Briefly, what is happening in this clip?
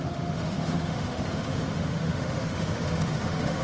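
Yanmar rice combine harvesters' diesel engines running steadily under load as they cut, growing louder as the nearer machine comes close.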